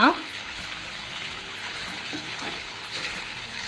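Chopped onion, tomato, green chilli, curry leaves and sweet corn sizzling steadily in hot oil in a pan, stirred with a spatula.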